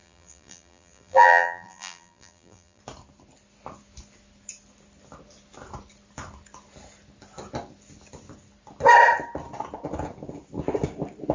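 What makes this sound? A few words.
dog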